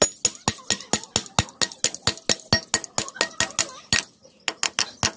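Hammer rapidly striking a steel base plate bolted to a wall: sharp metallic clinks about four to five a second. The strikes break off briefly after one louder blow a little past three and a half seconds in, then resume.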